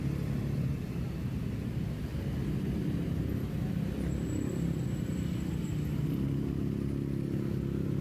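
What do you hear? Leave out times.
Slow uphill traffic of cars and motorcycles, engines running in a steady low rumble.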